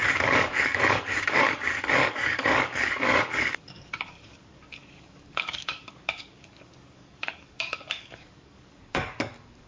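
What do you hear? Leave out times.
Kitchen prep sounds.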